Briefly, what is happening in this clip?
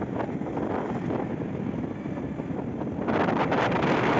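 Wind buffeting the microphone of a camera carried in the open through road traffic, over the noise of passing vehicles.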